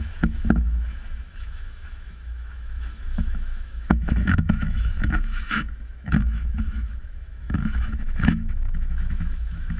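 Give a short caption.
Water splashing and churning as a swimmer swims backstroke, with sharper splashes from the arm strokes coming in clusters, over a constant low rumble and a steady high hum.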